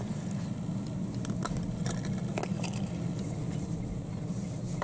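Steady low rumble of wind on the microphone, with a few small sharp clicks, the loudest about one and a half seconds in.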